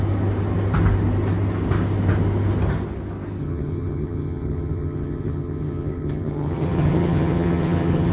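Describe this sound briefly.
Indesit IDC8T3 condenser tumble dryer running its cooldown: a steady motor hum under the rustle of the turning drum, with scattered light clicks.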